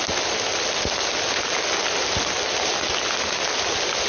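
Steady rain falling, with many small ticks of nearby drops scattered through it; one sharp tick about a quarter second in is the loudest sound.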